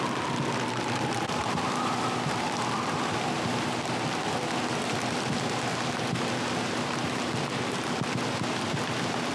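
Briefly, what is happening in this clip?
Steady rain on a wet street, with a distant emergency-vehicle siren wailing.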